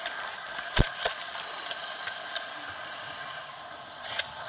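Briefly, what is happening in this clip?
Model train running on its track, heard from a camera riding on it: a steady rattling hum broken by sharp clicks.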